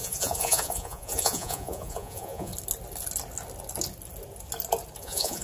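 Milk poured into a saucepan of hot chicken broth thickened with flour while a wooden spoon stirs it: liquid trickling and splashing with irregular small ticks and bubbles, fading a little toward the end.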